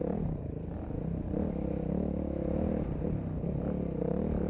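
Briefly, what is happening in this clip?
Dirt bike engine running and revving up and down with the throttle, its pitch rising and falling over the rough trail.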